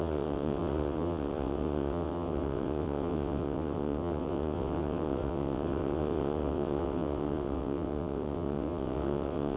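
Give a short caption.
Twin-motor RC plane's motors and propellers running steadily in flight, heard from the onboard camera as a loud, even rush mixed with wind noise.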